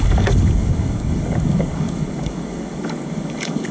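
A hooked tailor thrashing and splashing at the surface beside a kayak, with a low rumble that fades over the first couple of seconds. A few faint ticks follow near the end.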